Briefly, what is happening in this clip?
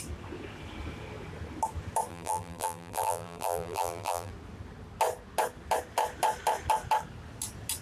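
Hammer tapping a sharpened steel punch against the bolts of a motorcycle's aluminium sprocket hub, to work the bolts loose. About thirty sharp, ringing metal strikes come in quick runs of several blows, with short pauses between the runs.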